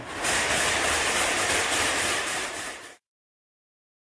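A hissing rush of noise, about three seconds long, that starts and cuts off abruptly, with a faint fluttering in the top.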